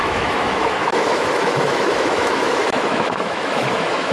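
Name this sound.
knife chopping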